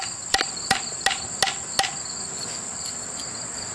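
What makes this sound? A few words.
knife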